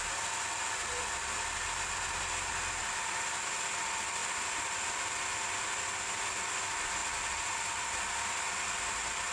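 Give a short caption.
Band sawmill running steadily with no wood in the cut: a constant high whine over a low hum.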